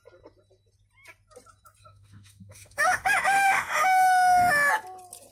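Madura gaok rooster crowing once, about two and a half seconds in: a short stepped opening, then a long held note that drops away at the end. Faint clucks and pecking before it.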